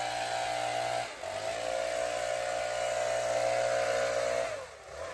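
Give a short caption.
Leaf blower running at high speed, dipping briefly several times as it is throttled back.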